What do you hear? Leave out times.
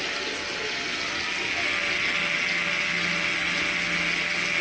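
Water running steadily in a bathroom.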